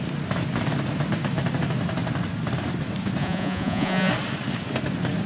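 Trials motorcycle engine running at low revs with quick throttle blips as the bike picks its way over rocks, rising in a short rev about two-thirds of the way through.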